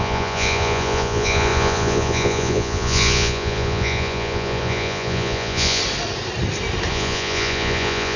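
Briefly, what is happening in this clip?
Amtrak California double-deck passenger cars rolling slowly past, with a few clanks and a thin wheel squeal.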